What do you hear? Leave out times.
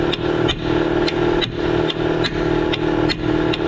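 Hammer blows on a cold chisel held against the steel chassis of a roller coaster car.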